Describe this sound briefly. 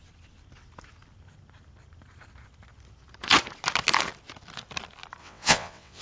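Paper being torn and crumpled by hand.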